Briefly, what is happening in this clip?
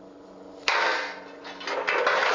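Large steel whipper trebuchet firing: two short clanks from the trigger.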